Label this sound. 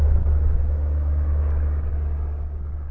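light aircraft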